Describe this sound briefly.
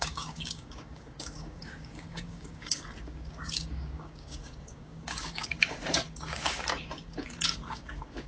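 Close-up mouth sounds of chewing grilled chicken skin, with many small wet clicks.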